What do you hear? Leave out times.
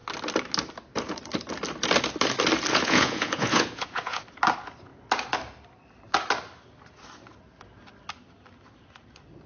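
Unboxing handling noise: a toy walkie-talkie set's cardboard box and plastic packaging rustling and scraping in three long stretches, with scattered sharp plastic clicks and taps as the walkie-talkies are handled.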